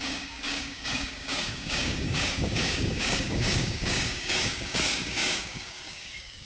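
Narrow-gauge steam tank locomotive 'Axe' working, its exhaust chuffing at about three beats a second. The chuffs grow louder, then stop about five seconds in.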